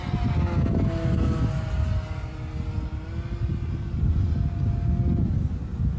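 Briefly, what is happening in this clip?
Electric motor and propeller of a 5S electric Phoenix Spitfire RC model whining as it flies by, the pitch falling on each of two passes, under heavy wind buffeting on the microphone.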